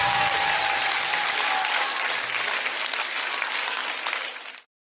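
Applause, a dense crackling patter that fades away and stops about four and a half seconds in.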